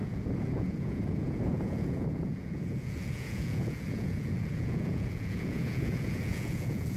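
Strong wind buffeting the microphone over a rough sea, with storm waves breaking against a sea wall. A hiss of surf and spray swells from about two and a half seconds in and drops away near the end.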